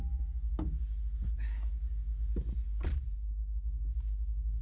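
A steady low rumble inside a car's cabin, with a short beep at the start and a few clicks and knocks as the driver moves in his seat.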